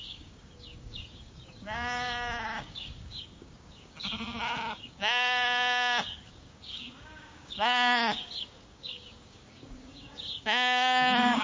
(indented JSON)
{
  "title": "marnach, farmstead with sheeps",
  "date": "2011-09-13 18:03:00",
  "description": "On the backyard of a small farmstead. A small group of sheeps standing close together blaaing plus the sound of the vivid sparrows from a tree bush nearby.\nMarnach, Bauernhof mit Schafen\nAuf dem Hinterhof eines kleinen Bauernhofes. Eine kleine Gruppe von Schafen steht eng beieinander und blökt, sowie das Geräusch von den lebhaften Spatzen auf einem Baum in der Nähe.\nMarnach, ferme avec moutons\nDans la cour d’une petite ferme. Un petit groupe compact de moutons bêlant, plus le son de moineaux agités dans un arbre proche.",
  "latitude": "50.05",
  "longitude": "6.06",
  "altitude": "521",
  "timezone": "Europe/Luxembourg"
}